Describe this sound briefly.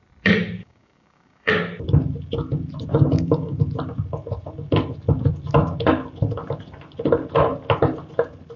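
Close-up clicks, taps and scrapes of small metal hand tools working on an old electric drill being taken apart.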